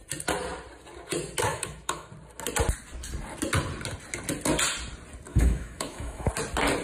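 A fingerboard being flicked through tricks: irregular sharp clacks, a couple a second, as the small board pops and lands on a box and a wooden tabletop. Its wheels roll softly between the clacks.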